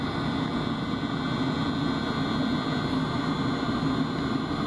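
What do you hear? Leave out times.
Webasto diesel heater running steadily at full power: the steady rush of its combustion-air fan and burner.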